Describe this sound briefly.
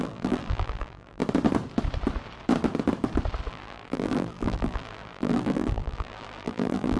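Starmine fireworks.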